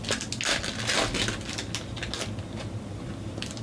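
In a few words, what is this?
card pack wrapper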